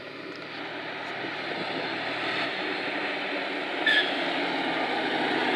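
A truck approaching along an asphalt road: engine and tyre noise growing steadily louder, with a brief high squeal about three and a half seconds in. The sound stops abruptly near the end.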